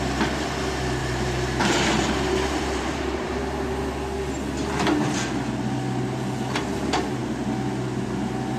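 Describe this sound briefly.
Diesel engine of a CAT tracked excavator running at work loading dirt into a dump truck, its drone rising and falling in steps as the hydraulics take load through each dig-and-swing cycle.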